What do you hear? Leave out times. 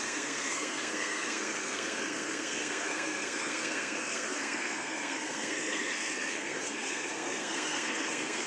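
Long-handled propane torch burning with its flame held on charcoal briquettes to light them: a loud, steady rushing noise.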